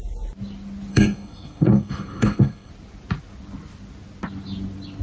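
Several sharp clicks and knocks at uneven intervals, the loudest two about a second and one and a half seconds in, over a faint steady hum.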